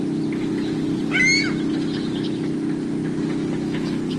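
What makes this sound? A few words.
gull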